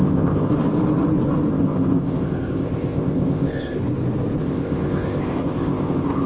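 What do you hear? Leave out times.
A small steel roller coaster train running steadily along its track, with wind rushing over the ride-mounted camera's microphone as a continuous loud rumble.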